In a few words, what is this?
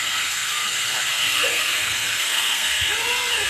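power tool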